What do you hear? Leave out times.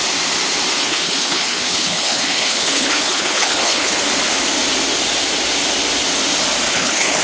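Soybeans streaming down a sheet-metal spiral seed separator and pouring into a tub as they are cleaned: a steady, even rushing hiss.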